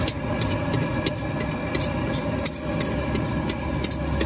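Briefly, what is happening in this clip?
Steady street traffic, with a steel ladle scraping and clinking against a steel kadai now and then as noodles are scooped out.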